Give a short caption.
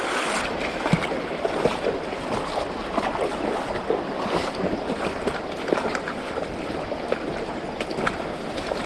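A mountain river flowing: a steady rushing of water with a few brief ticks.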